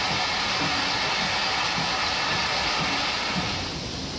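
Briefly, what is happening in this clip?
Steam locomotive blowing off steam close by: a steady hiss with a faint regular ticking underneath. Late on.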